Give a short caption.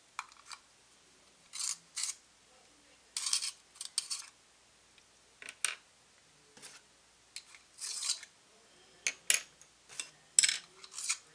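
Wooden pencils and small drawing supplies being picked up, shuffled and set down on a wooden drawing board: a long irregular run of short, dry clicks and rubs, some in quick pairs.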